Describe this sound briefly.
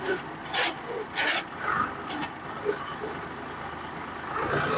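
Swaraj 735 FE tractor's three-cylinder diesel running.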